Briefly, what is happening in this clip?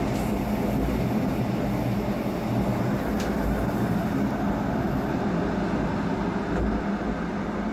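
Rhaetian Railway electric train running on the metre-gauge Bernina line, heard from the cab.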